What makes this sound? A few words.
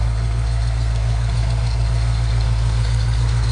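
truck engine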